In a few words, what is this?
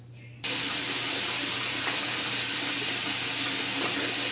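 faucet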